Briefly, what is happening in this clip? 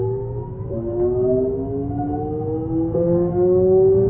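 Early Mitsubishi GTO-VVVF inverter of a Kintetsu 3200 series train whining as the train accelerates.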